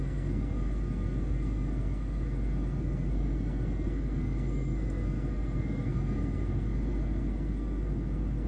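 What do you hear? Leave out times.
Jet airliner cabin noise: a loud, steady engine and air rumble with a few faint steady whines over it, unchanging throughout.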